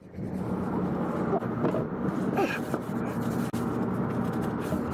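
A cloth rag rubbing and wiping the metal housing of a car's rear differential, with a few short squeaks about two seconds in, over a steady low hum.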